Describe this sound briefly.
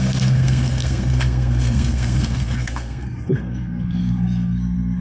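Steady low motor hum.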